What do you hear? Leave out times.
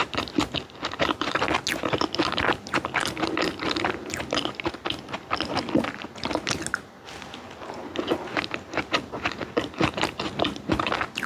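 Close-miked chewing of a layered chocolate sandwich dessert, soft cake layers and chocolate cream.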